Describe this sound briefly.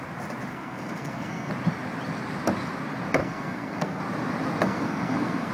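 A string of about seven short, sharp knocks, irregularly spaced, over a steady background of outdoor noise.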